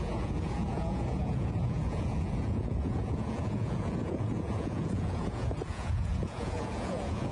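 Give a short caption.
Outboard-powered speedboat running under way, a steady engine and water noise, with wind buffeting the microphone.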